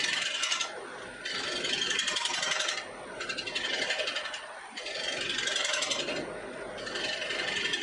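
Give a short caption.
Wood lathe spinning a maple bowl.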